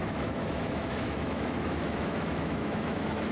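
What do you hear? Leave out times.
EMD diesel-electric locomotives running with a steady, deep engine drone that holds throughout, along with the rumble of the train on the rails.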